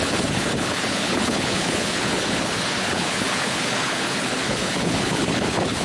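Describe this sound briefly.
River water pouring over a low weir and churning in the white water below it: a steady, even rush.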